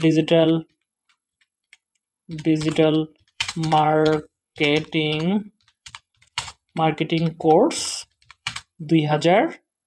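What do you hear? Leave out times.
Typing on a computer keyboard: short runs of key clicks, heard in the gaps between several brief stretches of a man's voice.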